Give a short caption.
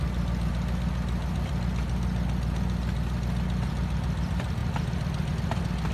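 Miniature train running along its track, a steady low engine drone with the rumble of the cars, heard from aboard a passenger car.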